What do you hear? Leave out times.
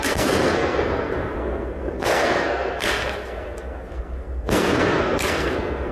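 Four 16-shot 'Creepy Freak Show' fireworks cakes chained together and firing.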